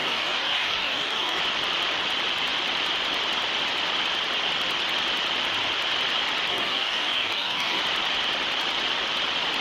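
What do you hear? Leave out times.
Steady rush of river water running through shallow rapids.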